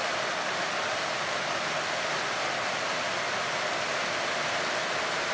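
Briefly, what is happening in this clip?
Kadıoğlu Nutmec 180ED walnut hulling machine running, a load of fresh walnuts tumbling in its bristle-lined drum under water jets: a steady churning noise that does not let up.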